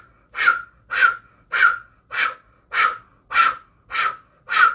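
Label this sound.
breathing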